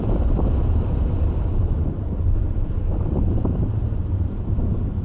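A car driving on wet streets, heard from inside the cabin: a steady low rumble of engine and road noise.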